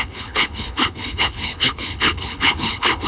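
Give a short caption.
Breath of fire.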